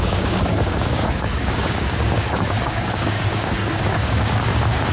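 Motorboat engine running steadily under way, a low rumble mixed with the rush of the wake and wind on the microphone.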